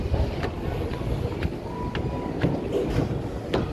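Footsteps on an outdoor staircase, about two steps a second, over wind rumbling on the microphone.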